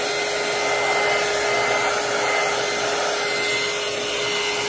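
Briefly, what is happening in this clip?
Handheld heat gun running steadily: a constant blowing whir with a steady whine. It is heating vinyl wrap so the vinyl can be stretched around a cut hole.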